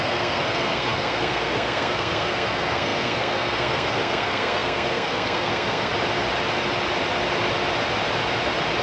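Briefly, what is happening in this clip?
Steady rushing hiss of a railway station platform, unchanging throughout, with a faint steady hum underneath.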